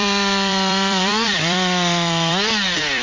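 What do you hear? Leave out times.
Husqvarna chainsaw at full throttle cutting into a fallen tree trunk, its engine note steady under load.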